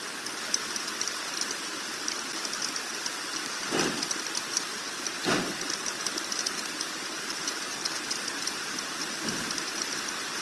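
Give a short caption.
Steady hiss of outdoor air and weather noise on a nest webcam's microphone.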